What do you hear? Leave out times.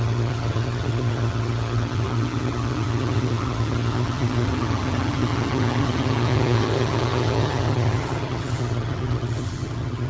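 MBTA commuter coaches rolling past close by as the train pulls out, steel wheels rumbling on the rails with a few sharp clicks.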